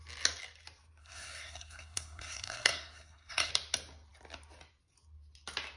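Stiff plastic blister packaging being cut and pried open with a knife blade: a run of sharp cracks and snaps, with scraping and rustling of plastic between them.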